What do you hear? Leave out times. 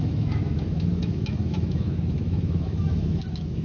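Metal serving spoon clinking and scraping on cast-iron sizzling plates of pork sisig, in short sharp ticks, over a loud, steady low engine rumble from street traffic.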